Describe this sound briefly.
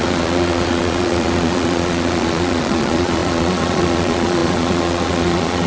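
Steady whirring hum with a few faint steady tones from a powered-up Toyoda FA-550II horizontal machining center, its electrical cabinet's drives and cooling fans running.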